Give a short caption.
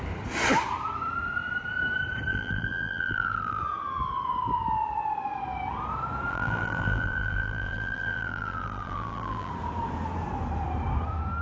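2013 Pierce Arrow XT fire engine pulling out and driving off, its engine running.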